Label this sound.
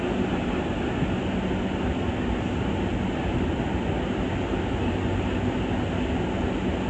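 metro train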